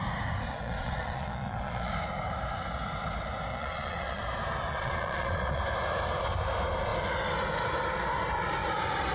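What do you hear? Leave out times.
Twin KingTech K-85 model jet turbines of a radio-controlled A-10 Warthog running in flight.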